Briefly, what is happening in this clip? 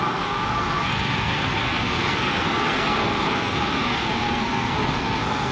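Thirty-year-old hammer knife mower running steadily while cutting small weeds, with a steady whine over its engine noise.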